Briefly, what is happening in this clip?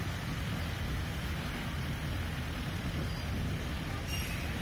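Steady wind noise on the microphone over the rumble of road traffic on the bridge.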